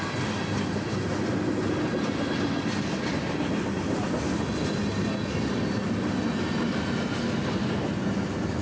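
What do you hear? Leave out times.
Freight cars of a manifest train, tank cars and flatcars, rolling past at close range: a steady loud rumble of steel wheels on rail with clickety-clack over the rail joints. Thin, high wheel squeals come and go.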